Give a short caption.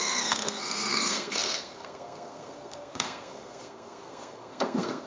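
Cordless drill driving a bit into the lawnmower handle to make the hole for a pop rivet.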